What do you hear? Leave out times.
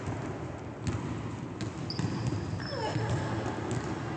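Volleyball being hit in an echoing gym: several sharp slaps of hands and arms on the ball, with a thud of the ball on the hard court floor, spread through a rally.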